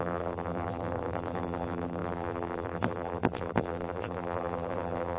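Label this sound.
horse tack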